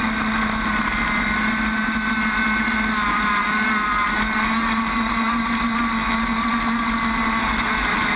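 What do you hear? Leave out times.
Enforcer Crackerbox RC boat's engine running at speed, a steady high-revving note whose pitch wavers slightly, over the hiss of spray off the hull, heard from onboard the boat.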